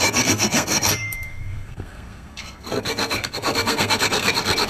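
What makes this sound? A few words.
woodworking tool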